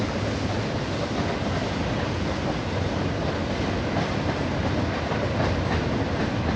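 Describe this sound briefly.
Steam locomotive hauling a long train of open freight wagons past.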